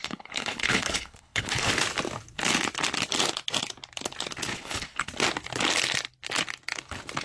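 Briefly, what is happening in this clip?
Plastic packaging bags crinkling and crackling in irregular bursts as hands squeeze and handle foam squishy toys sealed inside them.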